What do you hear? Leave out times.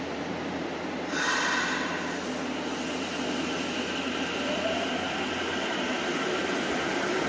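Subway train pulling away from the platform: its traction motors whine in tones that climb steadily in pitch as it gathers speed, over a steady rumble of wheels on rails.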